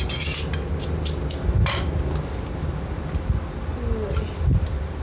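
A wooden pestle knocking in a clay som tam mortar: a quick run of knocks and clinks in the first second, a few more strikes, the loudest about two seconds in, then only light handling sounds.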